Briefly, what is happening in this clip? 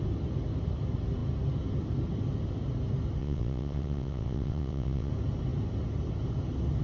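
Steady cabin drone of a Bombardier CRJ-700 (CRJ-701ER) climbing after takeoff: its rear-mounted GE CF34-8C turbofans at climb power and the rush of air over the fuselage, heard inside the cabin as an even low rumble.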